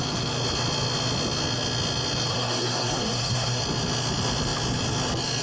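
A beer bottle cooler's refrigeration condensing unit running steadily: the new condenser fan's air noise over the hum of the 1/2 hp compressor, with the system being charged with refrigerant.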